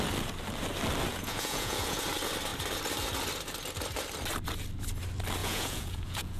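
Lump charcoal poured from a paper bag into a steel mangal grill: a dense rattling clatter of lumps tumbling against the thin metal and each other, thinning out about four and a half seconds in to a few separate knocks as the coals are settled.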